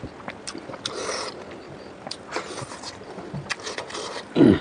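Close-miked eating sounds: wet chewing and lip smacks as smoked pork is eaten by hand, with soft clicks and the scrape of fingers pulling meat apart. A louder low-pitched mouth sound comes near the end.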